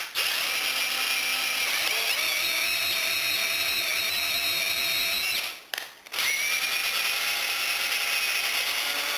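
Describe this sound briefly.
Cordless drill/driver running a 14 mm flat spade bit into green hazel wood to bore a recess.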